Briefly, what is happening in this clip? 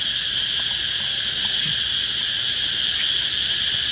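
Steady high-pitched insect chorus that does not let up, with a few faint low sounds beneath it.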